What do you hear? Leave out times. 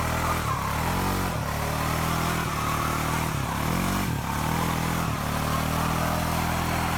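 ATV engine held at high revs during a burnout, its rear wheels shod with car tyres spinning in place on pavement. A steady engine note dips and recovers now and then, over a constant hiss of tyre scrub.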